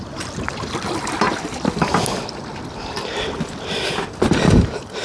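Knocks and rattles from a rusty BMX bike, just pulled out of a canal, as it is handled and shifted on the bank, with a few heavy thumps about four and a half seconds in.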